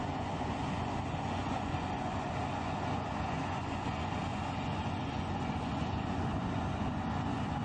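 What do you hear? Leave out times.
New Holland CSX 7050 combine harvester running steadily under load while cutting and threshing grain: a constant, loud engine and machinery drone with a steady hum.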